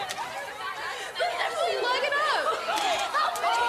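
Several teenage girls' voices calling and chattering over one another, a babble of overlapping cries with no clear words.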